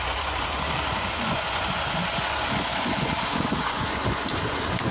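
Steady rumble with irregular low thumps, then two sharp clicks near the end as a hand works the latch of the fire engine's rear crew-cab door handle.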